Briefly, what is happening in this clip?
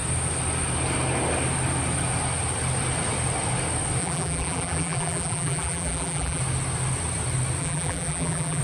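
Jet engine noise from a three-engine Dassault Falcon business jet landing and rolling out on the runway, with a steady hum and high whine.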